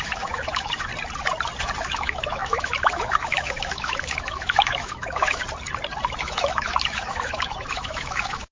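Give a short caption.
A thin stream of water pouring and splashing steadily onto plastic toy vehicles, washing mud off them.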